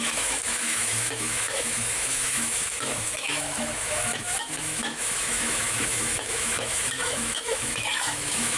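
Diced chicken stir-frying in a thin sauce in a wok: a steady sizzle, with the spatula scraping and tapping against the pan many times as it is pushed around. The chicken is being cooked through in the seasoning.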